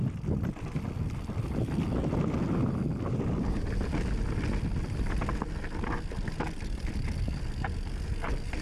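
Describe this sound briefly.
Mountain bike riding fast down a rocky dirt trail: wind rumbling on the microphone and tyres running over loose gravel, with frequent short knocks and rattles from the bike over rocks.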